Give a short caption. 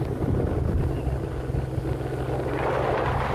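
A motorboat under way.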